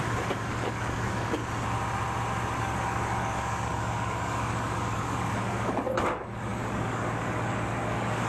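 Carbureted V8 of a 1983 GMC K15 pickup running at a high, fast idle, which the owner puts down to the choke not opening. About two-thirds of the way through, a single sharp slam as the hood is shut, after which the engine sounds a little quieter.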